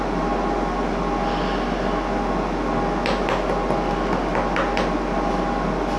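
Plastic syrup bottle crackling and clicking in a quick run of sharp clicks as it is squeezed upside down, about three seconds in, over a steady background hiss and hum.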